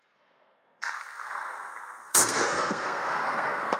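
A single sharp crack of a Forbes 24B .30-06 rifle shot about two seconds in, over a steady rushing noise. A faint sharp tick follows about a second and a half after the shot.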